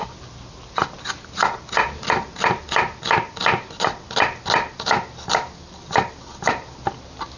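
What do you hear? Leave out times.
Kitchen knife slicing an onion thin on a wooden cutting board.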